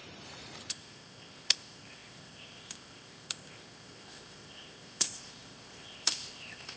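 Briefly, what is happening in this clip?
Dry twigs or sticks being snapped: about fifteen sharp, separate cracks at irregular intervals, over a faint steady outdoor background.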